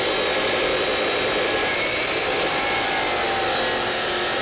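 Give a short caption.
Power tools cutting steel bar stock in three takes.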